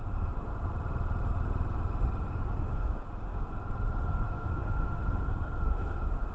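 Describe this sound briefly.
Yamaha SR400's air-cooled single-cylinder engine running steadily as the motorcycle rides along, with wind and road rush.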